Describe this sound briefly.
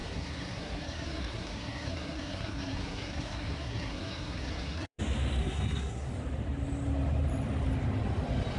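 Steady city street traffic.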